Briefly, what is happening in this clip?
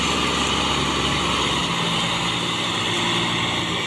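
Al-Ghazi farm tractor diesel engines running hard: a loud, steady engine note.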